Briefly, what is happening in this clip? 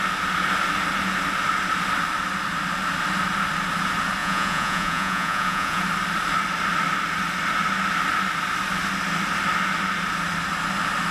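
Steady rush of airflow over the camera and wingsuit in fast gliding flight.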